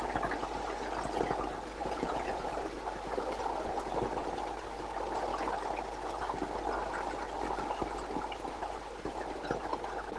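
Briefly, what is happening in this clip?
Spring water gushing steadily from a spout and splashing down, an even rushing sound, over a constant low hum.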